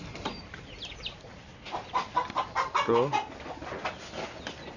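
Chickens clucking with short, high, curving calls throughout, and a brief low call about three seconds in.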